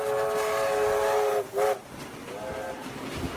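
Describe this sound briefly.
Steam whistle of NSWGR C36-class steam locomotive 3642 passing close by.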